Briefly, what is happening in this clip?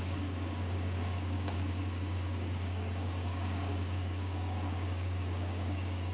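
Soup boiling in an aluminium pot while a steel spoon stirs it, over a steady low hum and hiss.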